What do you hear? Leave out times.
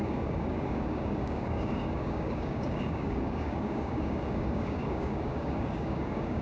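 Copenhagen Metro AnsaldoBreda driverless train running at speed through a tunnel, heard from inside the front car: a steady, low rolling noise of wheels on rail.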